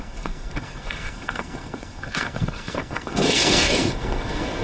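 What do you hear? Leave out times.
Knocks and clatter of a rigid seat bench being handled and fitted into an inflatable dinghy.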